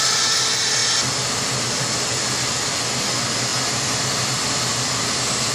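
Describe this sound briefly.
Handheld electric power tool with a rotary bit running steadily and cutting into a block of ice, with a continuous motor whine.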